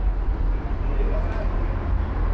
Cahors, Rue du President Wilson, College Gambetta.